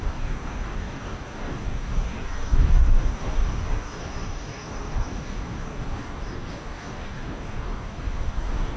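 City street background noise: a steady low rumble of road traffic that swells for a moment about two and a half seconds in, as if a vehicle is passing.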